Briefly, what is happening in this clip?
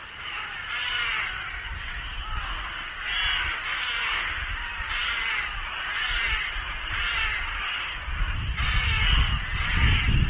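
Rook colony: many rooks calling at once, harsh overlapping caws.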